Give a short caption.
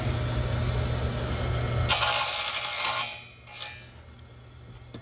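Small benchtop table saw running.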